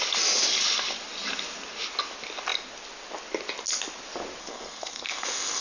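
A person chewing a mouthful of doughnut, with a short rush of breath about half a second in and a few sharp clicks later on.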